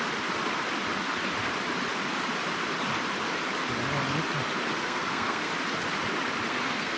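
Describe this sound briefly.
Steady, even outdoor background hiss.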